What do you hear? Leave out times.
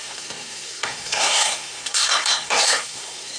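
Food frying in oil in a skillet, sizzling, while a spatula stirs and scrapes it around the pan, with a few sharp knocks of the utensil on the pan.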